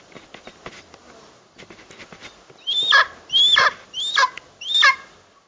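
Golden eagle calling: four short, high yelps, each sliding down in pitch, a little over half a second apart, after a few faint clicks.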